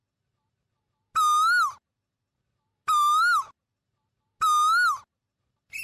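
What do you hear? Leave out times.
Asian koel calling.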